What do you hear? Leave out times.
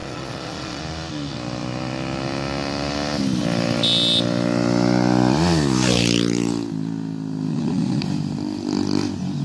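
TVS Apache RTR 200's single-cylinder engine breathing through a short stainless-steel full-system performance exhaust.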